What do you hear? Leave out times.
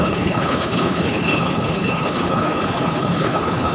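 Airliner turbine engine noise on an airport apron.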